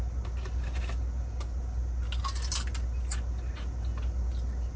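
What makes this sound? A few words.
chip bag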